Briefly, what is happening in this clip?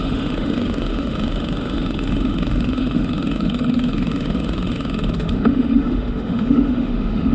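Steady wind and tyre rumble picked up by a bicycle-mounted camera while riding on a paved trail.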